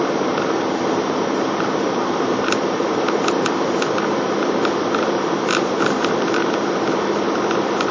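Steady road and engine noise inside a moving car, with a low steady hum and irregular light ticks or rattles through the middle of the stretch.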